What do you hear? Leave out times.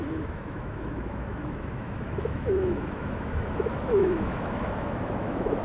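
A pigeon cooing.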